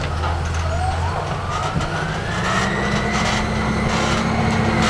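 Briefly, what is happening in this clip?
John Deere 6140R tractor's six-cylinder diesel engine running under load while pulling a tine cultivator through dry soil.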